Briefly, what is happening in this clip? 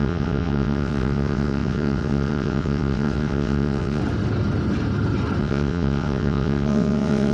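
Steady drone of a river vessel's engine with water and wind noise.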